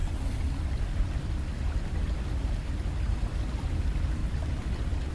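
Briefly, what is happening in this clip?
Steady low rumble with a fainter watery hiss: running-water ambience of a sewer tunnel, even and unchanging.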